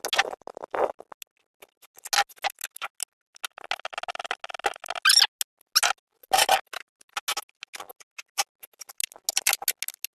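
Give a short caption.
Scattered clicks and taps of a screwdriver and the sheet-metal cover of a portable generator as the cover is fitted and screwed back on, with a few brief bursts of scraping and rattling.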